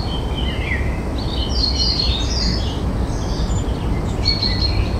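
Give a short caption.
Songbirds singing in a forest: several different chirping and trilling phrases overlapping one another without a break, over a steady low background rumble.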